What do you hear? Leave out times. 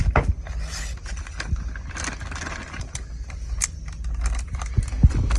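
Plastic zip-top bag of pink rust-remover being handled by rubber-gloved hands: the plastic crinkles and rustles, with scattered sharp clicks and light knocks.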